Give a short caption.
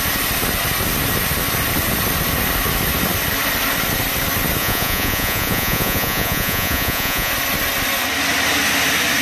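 Large bandsaw mill running, a steady mechanical drone of the motor and saw blade.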